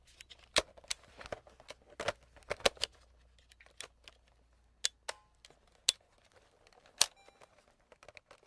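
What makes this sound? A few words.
radio static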